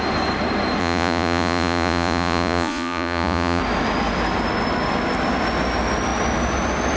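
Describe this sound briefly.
V/Line N class diesel locomotive moving off.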